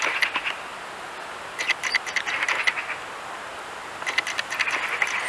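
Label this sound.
animal call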